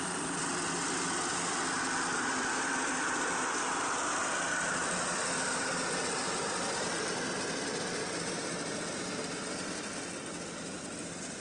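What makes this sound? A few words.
riding mower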